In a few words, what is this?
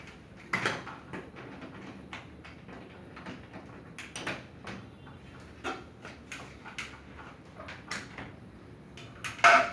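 air conditioner panel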